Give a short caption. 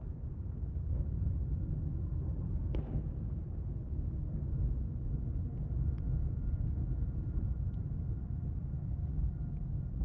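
Aerial firework shells bursting.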